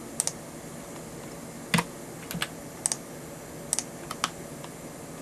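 Computer keyboard keys pressed one at a time, about six separate clicks spaced roughly half a second to a second apart, some in quick pairs, over a low steady background hiss.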